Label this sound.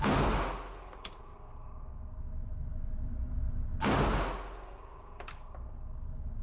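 pistol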